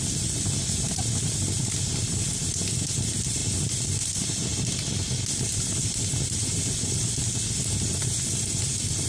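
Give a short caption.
Damp firewood burning in a fireplace, hissing steadily as moisture in the wood boils off, with scattered sharp crackles and pops.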